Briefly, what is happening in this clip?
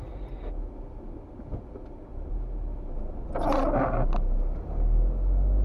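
Car cabin in rain: steady low engine and road rumble.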